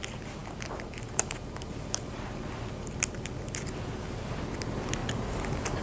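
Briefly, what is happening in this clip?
Hair being combed and sectioned on a mannequin head: soft rustling with scattered small, sharp clicks of comb and clips, a few of them louder than the rest.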